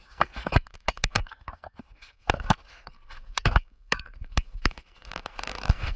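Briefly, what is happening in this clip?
Scraping, rustling and knocking of uniform fabric and gear rubbing against a body-worn camera's microphone, with irregular clicks and bursts of low rumble as the wearer moves.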